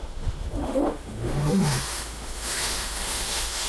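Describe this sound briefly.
Rustling of oat hay being handed out to young cattle.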